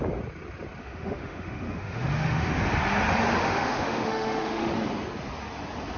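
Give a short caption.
Armored Titan-DS SWAT truck, built on a Dodge Ram, driving by on a paved road: the engine climbs in pitch as it pulls.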